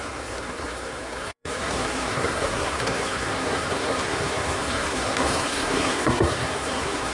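Minced meat, onion and tomato sauce sizzling and simmering in a frying pan: a steady hiss. It drops out briefly about one and a half seconds in, and two quick knocks come about two-thirds of the way through.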